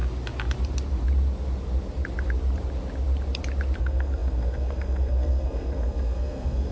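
A steady, deep low rumble, with a run of faint, quick ticks about midway.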